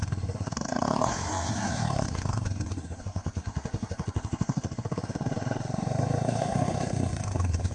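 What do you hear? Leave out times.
Suzuki GS150's single-cylinder four-stroke engine running through an aftermarket chopper-style silencer that has been cut down and refitted, revved several times between idles.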